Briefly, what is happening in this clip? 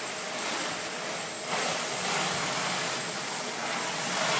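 Stretch film being pulled off the roll of a hand-held stretch film dispenser as it is wrapped around a pallet load: a steady rustling hiss that swells and fades as the film is drawn out.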